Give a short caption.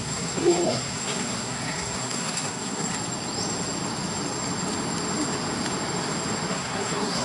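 Steady high-pitched drone of insects.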